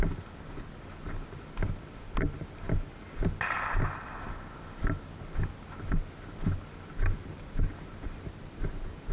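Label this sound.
mortar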